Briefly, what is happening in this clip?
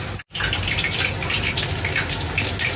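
Hot oil sizzling and crackling around a pork leg deep-frying in an aluminium wok, with dense sharp pops and hot oil ladled over the meat.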